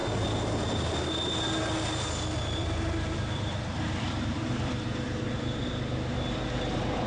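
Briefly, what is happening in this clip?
MBTA push-pull commuter rail train passing along a station platform.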